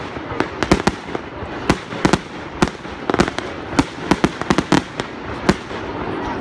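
Aerial fireworks bursting: a dense, irregular run of sharp bangs, often two or three in quick succession.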